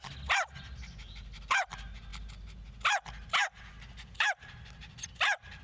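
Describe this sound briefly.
Jack Russell terrier barking repeatedly up at its owner.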